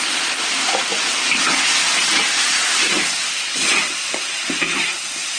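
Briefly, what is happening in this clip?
Chicken and potatoes sizzling in a large wok over a wood fire while a metal spatula stirs and scrapes through them, with several short scrapes over the hiss.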